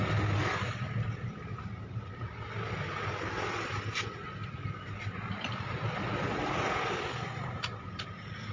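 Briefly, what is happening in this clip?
Motor vehicles passing, their noise rising and fading several times, with a few sharp metallic clicks from a pipe wrench working the rack end off a steering rack.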